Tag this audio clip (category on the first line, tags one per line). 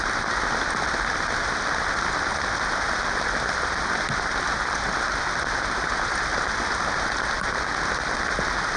Soundscapes > Nature
modified-soundscape
artistic-intervention
nature
alice-holt-forest
data-to-sound
weather-data
natural-soundscape
Dendrophone
sound-installation
field-recording
phenological-recording
soundscape
raspberry-pi